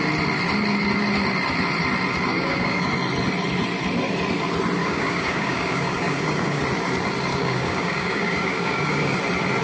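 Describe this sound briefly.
The engine-driven winch of a well-digging hoist running steadily, with a constant high-pitched squeal over the engine noise.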